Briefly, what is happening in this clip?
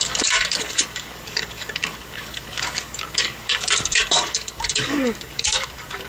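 Scattered clinks, knocks and rattles of tin cups and bottles being handled and set out on a table, coming at irregular intervals over a low steady background hum.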